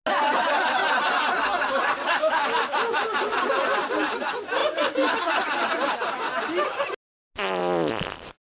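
A large audience laughing, many voices at once, for about seven seconds. Near the end a short sound falls steeply in pitch.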